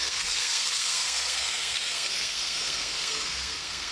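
Blue marlin steaks and their calamansi-juice marinade sizzling loudly as they hit the hot sautéed tomatoes in a wok: a steady hiss that eases slightly near the end.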